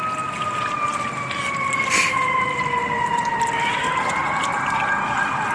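An emergency-vehicle siren wailing, its pitch sliding slowly down for about four seconds and then rising again near the end.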